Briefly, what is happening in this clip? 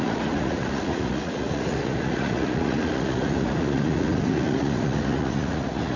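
A long string of autorack freight cars rolling past close by, a steady rumble of steel wheels on the rails that swells and eases as the cars go by.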